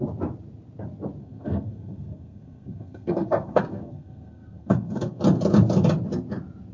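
Irregular knocks, clicks and rattles of things being handled, with a denser run of clattering about four and a half seconds in.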